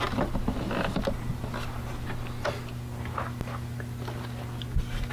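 Light handling noises: scattered small clicks and rustles of plastic parts and wiring being moved about, with one sharper click about two and a half seconds in, over a steady low hum.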